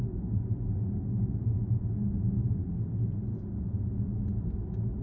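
Steady low rumble of a car driving, its engine and tyre noise heard from inside the cabin.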